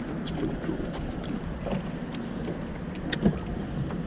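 Wind buffeting the microphone and small waves slapping against a bass boat's hull, with a few faint ticks and a single knock about three and a half seconds in.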